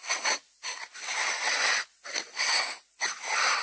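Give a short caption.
White ceramic salt dish being turned and slid by hand on a wooden cutting board.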